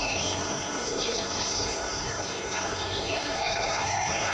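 Tropical forest ambience: birds calling, with several quick falling whistled notes early on and scattered chirps later, over a steady high-pitched insect drone.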